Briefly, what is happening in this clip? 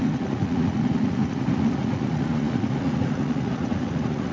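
A steady low mechanical drone that does not change.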